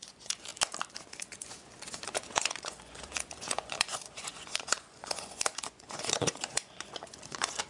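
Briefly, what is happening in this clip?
A waxed-paper trading-card pack wrapper being torn open and crinkled.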